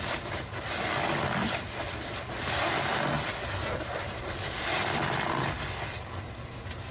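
A soaked sponge squeezed in thick soap suds, squelching and crackling four times about every second and a half, then quieter near the end as it is let go.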